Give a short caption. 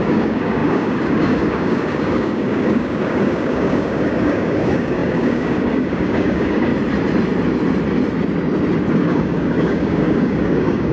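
Freight cars of a manifest train rolling past: a loud, steady rumble of steel wheels on the rails.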